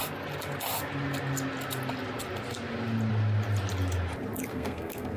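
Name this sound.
keyboard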